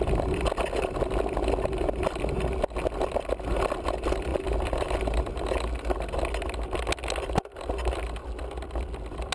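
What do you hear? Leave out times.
Wind rumble on an action camera's microphone with tyre and frame noise from a mountain bike riding a dry dirt singletrack.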